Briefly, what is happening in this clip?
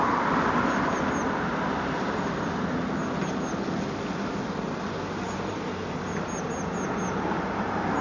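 Tracked hydraulic excavator's diesel engine running under load while it digs and moves soil, its sound swelling louder and easing off several times.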